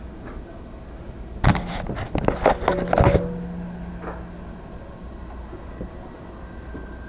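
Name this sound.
tabletop knock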